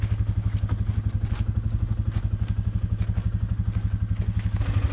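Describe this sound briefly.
Polaris four-wheeler engine idling with a low, fast pulsing beat.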